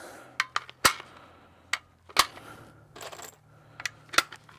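Sharp metallic clicks and clinks of rifle gear being handled, coming irregularly, with the loudest about one, two and a half and four and a half seconds in.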